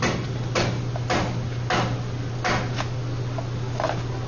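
Sharp light clicks, about two a second at first and spacing out toward the end, over a steady low hum.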